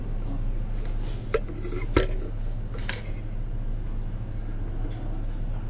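A few small, sharp metallic clicks and taps from fly-tying tools, a whip-finish tool and scissors, as the thread is whip-finished at the fly's head, the sharpest about one and a half seconds in, over a steady low hum.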